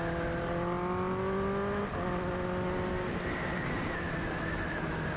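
Kawasaki ZX-10R inline-four engine under way: it climbs steadily in pitch as the bike accelerates, drops sharply about two seconds in at an upshift, then holds a steady cruising note, with a constant rushing noise underneath.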